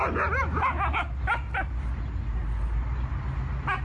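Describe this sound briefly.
Several Siberian huskies play-fighting, giving short yips, barks and whining calls that rise and fall in pitch.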